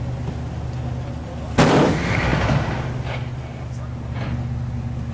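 A single shot from a ship-mounted 20 mm Oerlikon GAM-B01 cannon, a warning shot fired at a vessel's bow, about one and a half seconds in, with a reverberating tail that dies away over about a second. A steady low hum from the ship runs underneath.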